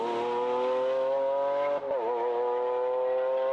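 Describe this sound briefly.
Lamborghini Aventador's V12 through a straight-piped Akrapovič exhaust, revving and accelerating in several short cuts.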